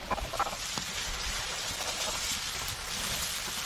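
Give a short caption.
Food sizzling and frying in a hot pan while it is stirred, with scattered light clicks and scrapes of the stirring spoon against the pan.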